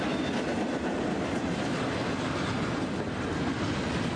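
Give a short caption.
Mixed freight train cars rolling past close by: a loud, steady rumble and clatter of steel wheels on rail, with the clickety-clack of wheels passing over rail joints.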